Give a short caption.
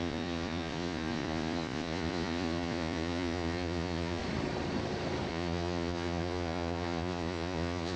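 Adventure motorcycle engine running under way on a dirt track, its pitch rising and falling with the throttle, over a steady rush of wind and road noise.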